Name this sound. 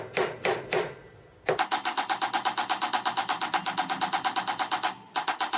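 metal file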